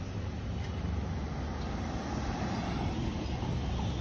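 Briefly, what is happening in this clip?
Steady road traffic noise: everyday cars passing close by, engines and tyres over a low rumble.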